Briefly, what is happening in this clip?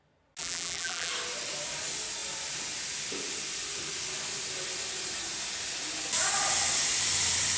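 Tap water running hard into a washroom sink as hands are rinsed under it.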